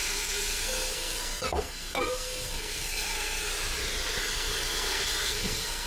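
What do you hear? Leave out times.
Chicken pieces sizzling in hot oil in an enamel stockpot as diced carrots, onions and celery are added and stirred in with a spoon.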